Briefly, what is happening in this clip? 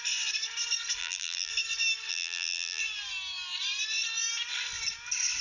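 A handheld rotary tool on a flexible shaft grinding bonsai deadwood. Its motor keeps up a steady high whine whose pitch wavers and sags as the bit bites into the wood.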